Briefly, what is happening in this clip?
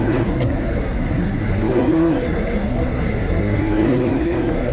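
BMW M3 rally car's engine, heard from inside the cabin, driven hard on a stage: the note climbs under full throttle and drops back at each gearshift and for corners.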